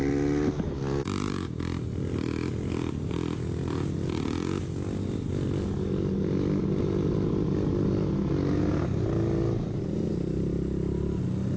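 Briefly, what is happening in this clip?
2003 Kawasaki KLX110 pit bike with a 143cc big-bore kit, its single-cylinder four-stroke engine running hard under the rider. Its pitch climbs and drops back several times as it revs out and shifts up through the gears.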